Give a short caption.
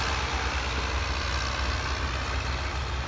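Zetor 7711 tractor's four-cylinder diesel engine running steadily under load while pulling a seed drill.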